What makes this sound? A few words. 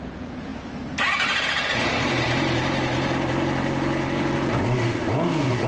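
motorcycle engine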